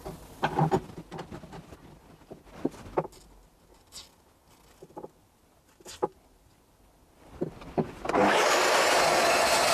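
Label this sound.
power tool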